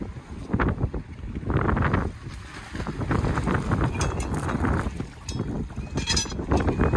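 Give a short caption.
Wind buffeting the microphone in gusts, with water splashing as a person drops off a boat's stern into shallow water and wades away with the anchor line.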